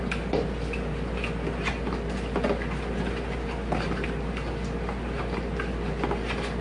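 Silicone spatula stirring a thick, creamy soup mixture in a large stainless steel mixing bowl: soft, irregular scrapes and wet squelches, over a steady low hum.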